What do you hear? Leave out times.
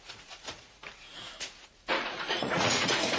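Film soundtrack of a violent struggle: scattered knocks and scuffling.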